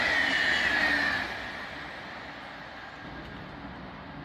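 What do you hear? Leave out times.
Passenger train passing through a station at speed without stopping.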